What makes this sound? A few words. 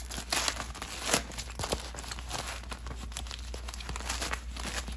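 plastic wrap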